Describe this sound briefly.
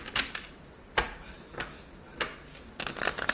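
A deck of tarot cards being shuffled by hand. It comes in bursts of rapid card flicks.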